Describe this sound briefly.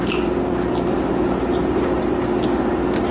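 A person chewing a mouthful of chow mein noodles.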